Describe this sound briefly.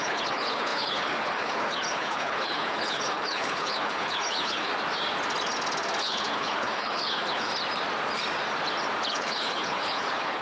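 Small birds chirping over a steady hum of distant city traffic.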